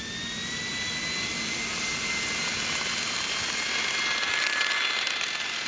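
HP C7000 blade-server fans on an RC jet car whining at speed over a rushing air hiss. The pitch rises at the start and then holds steady. The sound grows louder over several seconds, and a second, lower whine joins past the middle.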